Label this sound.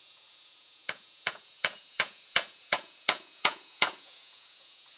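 hammer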